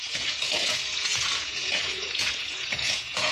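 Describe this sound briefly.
Metal tongs stirring crabs and crayfish in a metal pan.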